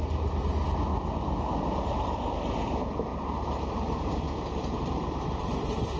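Diesel locomotive hauling passenger carriages passing close by: a loud, steady low engine rumble over continuous wheel-on-rail noise.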